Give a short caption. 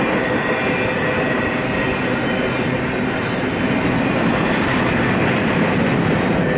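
Cars of a BNSF intermodal train (trailers on flatcars and double-stack well cars) rolling past steadily: a continuous rumble of steel wheels on the rails, with a faint, thin high ringing tone over it.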